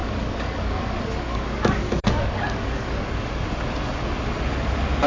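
Steady low rumble of outdoor traffic and vehicle noise, broken by a brief dropout in the middle. Near the end it gives way to the chatter of a busy restaurant dining room.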